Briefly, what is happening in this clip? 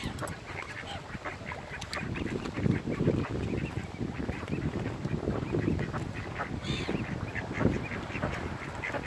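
Waterfowl calling: mallard ducks quacking and mute swans calling as they feed on bread.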